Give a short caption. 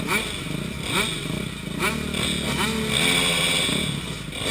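Dirt bike engines running at low speed, the throttle blipped again and again so the engine pitch keeps rising and falling.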